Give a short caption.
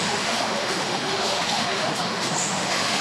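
Outdoor forest ambience.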